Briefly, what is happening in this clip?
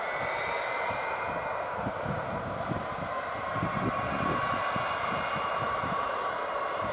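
Boeing C-17 Globemaster III's four Pratt & Whitney F117 turbofans running at taxi power.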